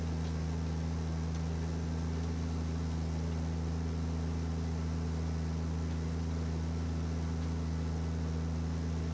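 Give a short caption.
Fendt 820 Vario tractor's Deutz TCD 2012 six-cylinder diesel engine running at a steady, even speed, a loud, constant low drone.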